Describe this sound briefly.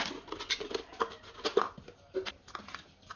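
Thin plastic drink bottles being cut and handled.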